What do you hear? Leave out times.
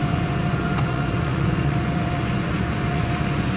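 Claas Jaguar 970 forage harvester's MAN V8 engine running steadily under load while it chops sorghum, with a steady whine from the machine over the low drone and the tractor pulling the trailer running alongside.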